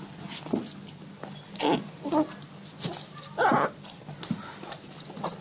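Chihuahua puppies play-fighting: scattered short yips and squeaks mixed with the rustle and scrabble of small paws and bodies on bedding, with a louder burst about three and a half seconds in.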